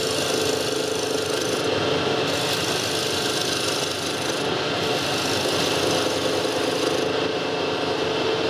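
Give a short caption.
Homemade wood lathe running with a steady hum while a chisel scrapes and cuts a small spinning wooden plug, throwing off shavings.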